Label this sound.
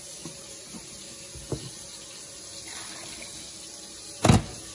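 water tap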